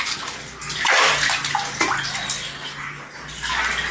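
Shallow floodwater splashing and sloshing on a house floor, with one loud, short splash about a second in and smaller splashes after it.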